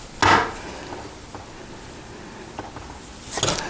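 Plastic pom-pom maker knocking lightly on a tabletop as yarn is pulled tight around it into a knot: one sharp click about half a second in, then a couple of fainter clicks near the end.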